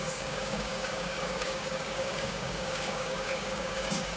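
Steady hiss and constant hum from a pot of coconut milk heating on a stove, with a few faint ticks.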